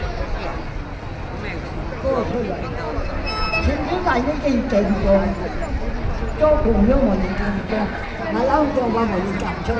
Taipei City Hakka Cultural Park - storyteller
A very old age, old people use Hakka, Facing the crowd talking story, Binaural recordings, Sony PCM D50 + Soundman OKM II